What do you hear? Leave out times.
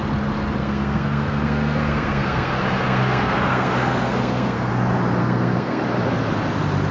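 Cars and SUVs driving past one after another, the tyre noise swelling as each goes by.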